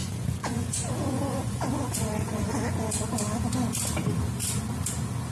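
Squirrels cracking and husking sunflower seeds: scattered sharp clicks, a few a second, over a low steady hum, with a faint wavering pitched sound through the middle.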